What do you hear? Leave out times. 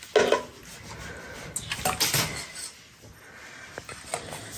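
Steel ladle and stainless steel bowls clinking and knocking together at irregular moments as soup is ladled out of a pressure cooker and served.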